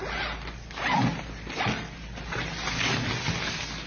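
A zipper in a suitcase's fabric lining being pulled open in about four short strokes, with the rustle of the lining being handled and lifted.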